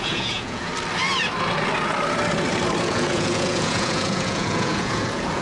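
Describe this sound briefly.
Electric motors and gear drivetrains of 1/10-scale RC crawler trucks whining, the pitch rising and falling with the throttle as they climb and descend rock.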